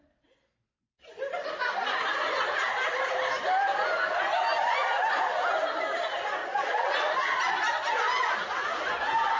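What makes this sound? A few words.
crowd laughter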